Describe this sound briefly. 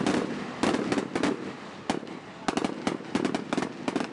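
Firework tubes going off in a rapid, unbroken string of crackling bangs.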